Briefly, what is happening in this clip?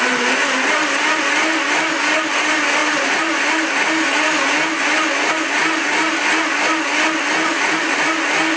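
Blendtec Total Blender's 3 hp direct-drive motor running the pre-programmed smoothie cycle, blending a smoothie in its square jar, loud.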